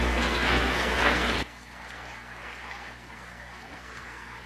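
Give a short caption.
Shower water running onto potted houseplants in a bathtub.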